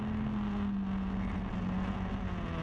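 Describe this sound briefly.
Snowmobile engine running at a steady pitch.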